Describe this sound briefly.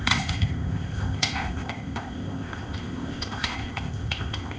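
Glass stirring rod clinking and tapping irregularly against the inside of a glass beaker as the liquid is stirred.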